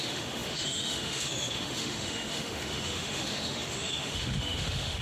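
Outdoor background with birds chirping faintly in the distance, and a low rumble about four seconds in that lasts about a second.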